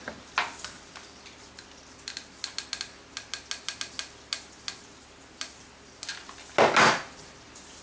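A hot glue gun in use on a fabric lampshade: a run of sharp light clicks, several a second, from the trigger being squeezed to feed the glue stick. Near the end comes a single louder clatter of the gun or shade being handled on the wooden table.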